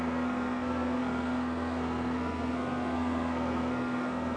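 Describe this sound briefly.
Engine and propeller of a Morane-Saulnier MS.880B Rallye light aircraft heard from inside the cockpit, a steady drone with a strong low hum, running at climb power just after takeoff.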